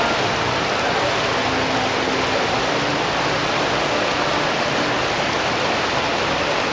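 Steady rushing noise like flowing water, even and unbroken throughout.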